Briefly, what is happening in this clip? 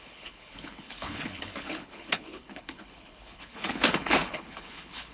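A plastic carrier bag rustling and crinkling while a small Samsung laser printer is lifted out of it and turned over in the hands, its plastic casing knocking and clunking.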